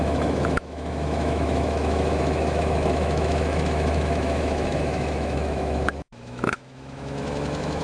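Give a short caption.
1946 Studebaker M5 pickup's flathead six-cylinder engine running as the truck drives.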